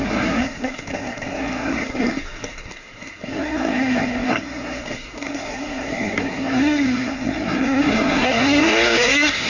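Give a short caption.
2016 KTM 250 EXC two-stroke enduro engine revving up and down as the bike is ridden along a dirt trail, its pitch rising and falling with the throttle.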